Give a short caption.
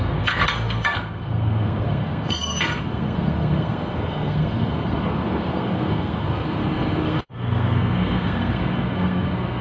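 Rusted steel brackets clinking and knocking together as they are handled.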